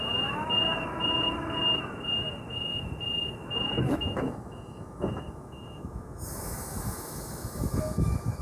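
Door-closing warning beeps of a double-deck Sydney suburban electric train: a high beep repeating about twice a second, stopping about six seconds in as the doors shut. A loud hiss of air follows, and a steady motor whine starts near the end as the train begins to move.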